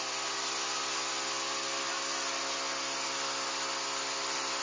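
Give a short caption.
Single-cylinder Briggs & Stratton lawnmower engine, running on oxygen and fuel with no throttle or choke butterfly, holding a steady, very high speed under a loud hiss.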